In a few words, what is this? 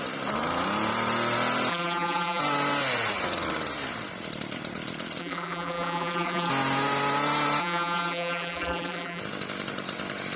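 brush cutter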